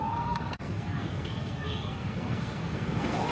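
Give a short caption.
Road traffic with vehicle engines running.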